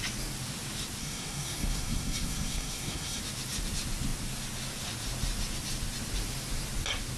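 Paintbrush rubbing and scratching across textured watercolor paper as wet watercolor paint is brushed on. A single sharp click comes about six and a half seconds in.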